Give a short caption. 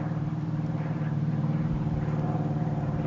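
A steady low mechanical hum.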